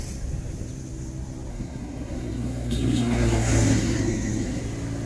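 A motor vehicle engine passing by, growing louder to a peak about three and a half seconds in and then fading away.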